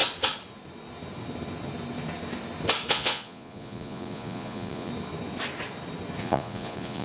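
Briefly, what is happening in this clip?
Sharp clicks and light metallic knocks as a crane-hung steel flange ring is jogged into place on a lathe chuck.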